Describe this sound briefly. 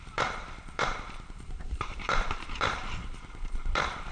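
A series of irregular sharp knocks or cracks, often two or three in quick succession, spread through the whole stretch.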